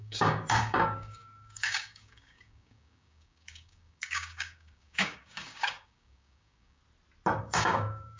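Eggs cracked on the rim of a glass bowl: sharp taps, each group followed by a brief ringing of the glass, once about half a second in and again near the end, with small clicks of shell between.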